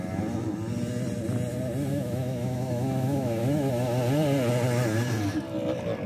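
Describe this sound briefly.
Dirt bike engine revving under heavy load as the bike is pushed and ridden up a steep dirt climb, its pitch wavering quickly up and down and growing louder.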